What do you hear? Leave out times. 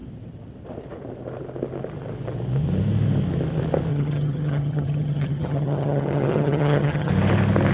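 A vehicle's engine running under changing throttle, its pitch rising and falling several times, over a steady rush of wind and tyre noise.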